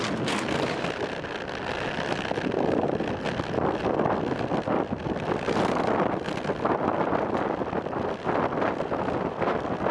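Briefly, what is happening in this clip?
Wind rushing over the on-board microphone and the wheels of an unpowered downhill cart rumbling and rattling over rough, patched asphalt at speed.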